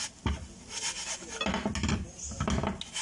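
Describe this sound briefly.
Metal spatula scraping and tapping against a frying pan while a pancake is worked loose and turned, with the pan knocking and sliding on a glass cooktop.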